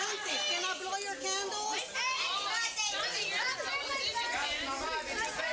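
Overlapping chatter and calling of children and adults, many voices at once with no single clear speaker.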